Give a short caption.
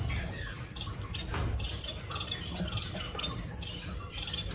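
Finches at the nest chirping: many short, high-pitched chirps and tweets repeated irregularly and without a break, over a steady low hum.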